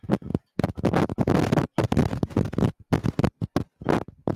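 Knife chopping romaine lettuce on a cutting board: quick, irregular knocks, with a dense noisy stretch of rapid chopping about half a second in that lasts some two seconds.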